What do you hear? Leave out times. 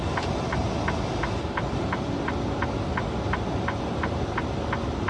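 Semi truck's diesel engine and road noise heard from inside the cab while cruising on the highway: a steady drone with no change.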